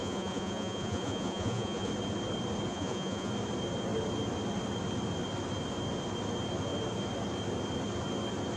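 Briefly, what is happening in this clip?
Fabric-dyeing machinery running in a factory hall: a loud, steady mechanical din with a constant high whine over a low hum, unchanging throughout.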